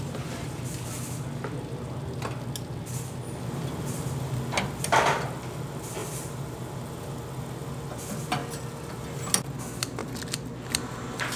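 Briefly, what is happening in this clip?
Kitchen work sounds over a steady low hum: scattered clinks and knocks of pans, trays and utensils.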